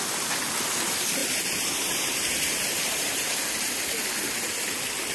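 Small hill stream rushing over rocks in little cascades, a steady even rush of water.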